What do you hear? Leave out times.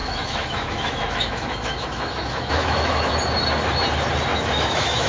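Heavy diesel earthmoving machinery working.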